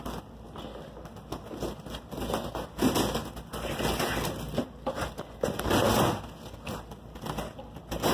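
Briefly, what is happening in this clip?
Clear plastic stretch wrap crinkling in irregular bursts as it is pulled off the roll and handled.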